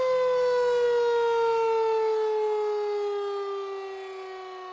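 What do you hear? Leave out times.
Federal Signal 2001-SRNB rotating electromechanical tornado siren sounding during a test.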